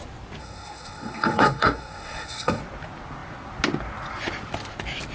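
Hard objects knocking and clattering: a quick cluster of three or four sharp knocks about one and a half seconds in, a single knock a little later, then lighter scattered ticks.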